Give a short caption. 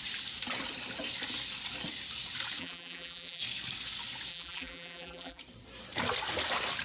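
Kitchen tap running into a stainless steel sink while pork ribs are rubbed clean under the stream in a metal colander, with a few light knocks.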